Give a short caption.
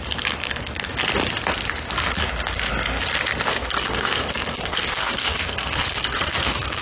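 A crinkly plastic wrapper being torn open and crumpled by hand.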